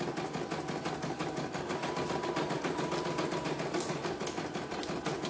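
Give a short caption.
CNY E900 computerised embroidery machine stitching at speed: a rapid, even clatter of needle strokes, with the whine of the hoop-drive motors rising and falling as the hoop moves.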